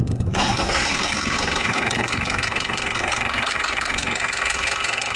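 Daihatsu DL52 four-cylinder turbo diesel engine running, with a fast, even knock throughout. It jumps suddenly in level a little under half a second in. The knock is the sign of failing big end and main bearings, which the owner finds breaking up, with metal particles in the oil.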